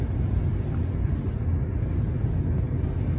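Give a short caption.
Blizzard wind buffeting the microphone: a steady low rumble with a haze of blowing noise above it.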